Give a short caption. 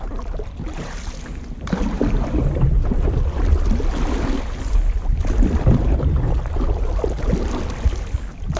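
Canoe paddle strokes.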